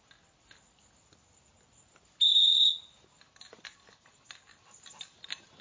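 A dog-training whistle blown once: a single steady, shrill note lasting about half a second, a little before the middle. A faint steady high buzz of insects runs underneath, and scattered light clicks follow the whistle.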